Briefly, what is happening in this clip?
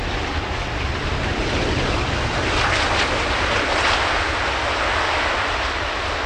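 Jet airliner on final approach passing close by.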